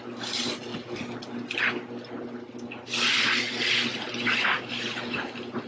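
Spatula tapping and scraping on an electric griddle as French toast slices are flipped, with a short hiss about two and a half seconds in as a slice is turned onto the hot surface.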